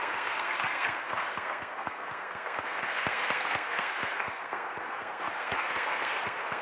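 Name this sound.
audience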